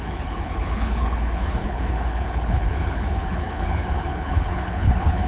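Train running with a steady low rumble, with a couple of heavier low thumps near the end.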